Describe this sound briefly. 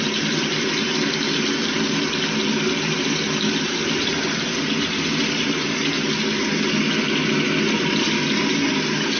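A bathroom tap running steadily, water splashing into the sink.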